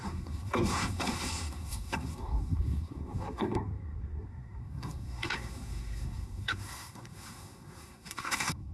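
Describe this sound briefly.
Scattered metallic clinks and knocks of hand tools and steering linkage parts being handled under a car.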